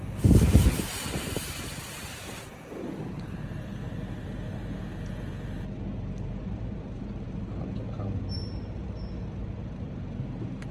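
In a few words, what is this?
breathalyzer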